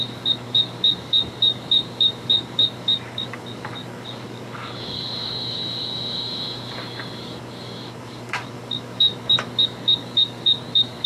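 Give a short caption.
Circuit tracer receiver's audible indicator beeping.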